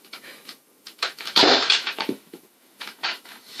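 A Nerf Mega blaster firing a mega dart: one sharp shot about one and a half seconds in, followed by a few light clicks and knocks.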